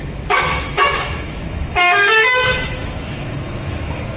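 Horn of a Mercedes-Benz OH 1626 coach, blown by the driver: two short blasts about half a second apart, then a louder blast lasting under a second whose pitch shifts. The bus engine runs low underneath.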